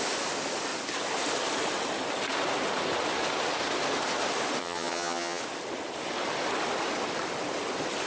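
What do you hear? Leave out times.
Small ocean waves breaking and washing up a sandy beach.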